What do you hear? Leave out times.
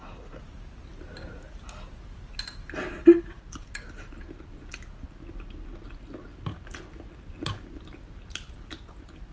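Eating at close range: chewing.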